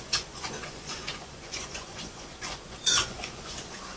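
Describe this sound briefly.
Chopsticks and a spoon clicking and tapping against bowls and dishes while eating: irregular light taps.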